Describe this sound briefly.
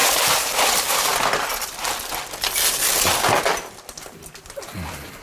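Loose plastic LEGO Technic pieces spilling out of their box and clattering together, with rattling and scraping as the pieces and box are handled.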